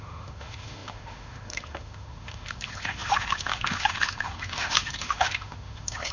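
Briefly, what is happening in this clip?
Water splashing and trickling in a plastic basin as a baby monkey is washed by hand.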